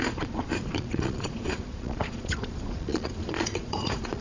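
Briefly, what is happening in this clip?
Close-miked chewing of a raw vegetable salad, with many irregular crisp crunches throughout.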